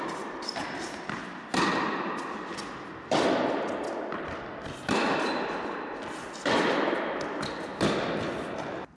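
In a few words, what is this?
tennis ball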